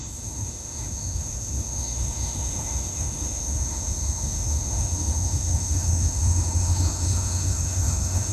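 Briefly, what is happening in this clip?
Steady high-pitched chirring of insects, with a low rumble of wind on the microphone.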